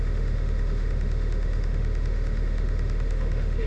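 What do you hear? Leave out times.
Skid-steer loader's engine idling steadily.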